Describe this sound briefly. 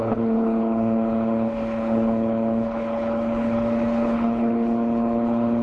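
BMW G80 M3's twin-turbo 3.0-litre inline-six, fitted with a non-resonated single midpipe, being driven hard on track.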